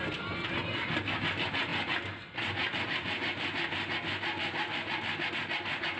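Rapid back-and-forth scraping and rubbing by hand on a rusty sheet-metal stove panel, in fast, even strokes, with a brief pause about two and a half seconds in.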